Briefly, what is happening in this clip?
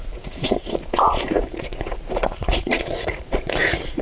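Close-miked chewing of a bite of pepperoni pizza: the crust crunching and wet mouth clicks.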